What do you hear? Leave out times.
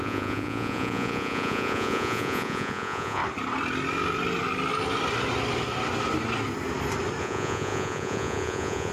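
New York City Transit bus engine running steadily as the bus pulls away.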